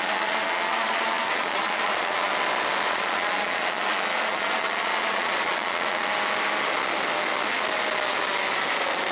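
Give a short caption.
Honda VFR400 race bike's V4 engine at high revs, heard from onboard with a constant rush of wind.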